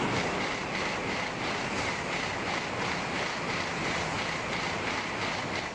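N700-series Shinkansen bullet train passing at high speed, up to 300 km/h: a loud rushing roar that starts abruptly, with an even pulsing a few times a second as the cars go by. It cuts off sharply about five and a half seconds in as the tail car clears.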